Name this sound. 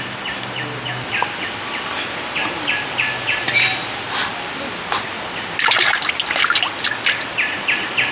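water splashing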